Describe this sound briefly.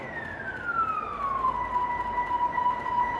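Motorcade escort vehicles' sirens on an emergency run.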